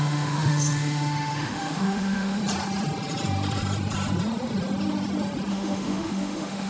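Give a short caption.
Heavy diesel machinery running: a hydraulic excavator working over dump trucks.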